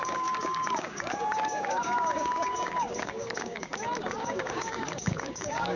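A small group of players and staff cheering and shouting outdoors, with several long held shouts over a babble of voices.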